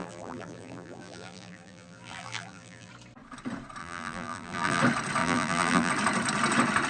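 Fish-tank water trickling over a low steady hum. About three and a half seconds in, a treadle sewing machine starts running and gets much louder a second later.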